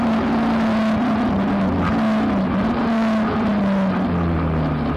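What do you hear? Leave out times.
Peugeot 306 race car engine running loud at high revs. Its note is held mostly steady, rising and falling gently in places.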